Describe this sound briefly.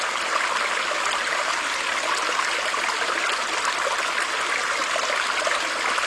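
Apple iOS 15 Background Sounds water track playing back: a steady, even, hissy wash of water noise.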